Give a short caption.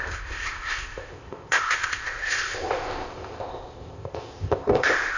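Steel fencing blades clashing in short flurries of sharp, ringing clicks, with gaps between the exchanges.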